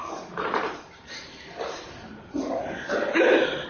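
A few short dog-like yips and whimpers voiced by a person imitating a dog, quieter than the sounds around them, with the loudest a brief call near the end.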